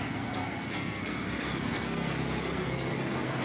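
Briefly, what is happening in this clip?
Steady low rumble of outdoor mechanical noise.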